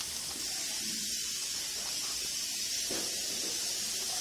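Steady high-pitched hiss of a webcam microphone's own background noise, with a few faint soft clicks.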